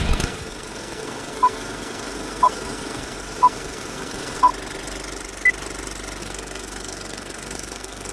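Film projector rattle under a countdown of four short beeps a second apart, then a fifth, higher beep. A heavy-metal guitar track cuts off just before.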